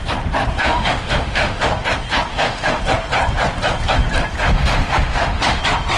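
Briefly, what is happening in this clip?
Strasburg Rail Road No. 89, a 2-6-0 steam locomotive, working hard with a rapid, even beat of exhaust chuffs that fades as it pulls away.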